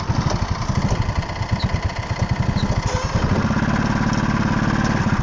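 Go-kart's small single-cylinder petrol engine running, its firing beat picking up and getting louder about halfway through as the kart pulls away.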